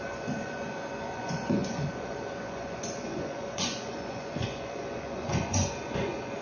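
Short metallic clicks and scrapes of hands working wires and armoured cable at a metal electrical junction box, about half a dozen of them between one and a half and five and a half seconds in, over a faint steady hum.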